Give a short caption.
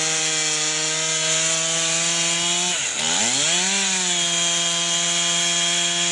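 A 70 cc chainsaw mounted on an Alaskan chainsaw mill, running at full throttle as it rips a log lengthwise into a beam.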